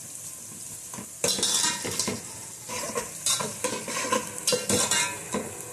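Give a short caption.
Sliced onions and whole spices sizzling in hot oil in an aluminium pot, fried to a pale pink, with a metal spoon scraping against the pot in irregular bursts as they are stirred.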